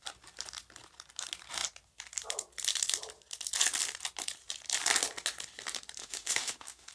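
Foil wrapper of a Yu-Gi-Oh! booster pack crinkling and tearing as it is ripped open by hand. The crackle is loudest in the middle and stops about a second before the end.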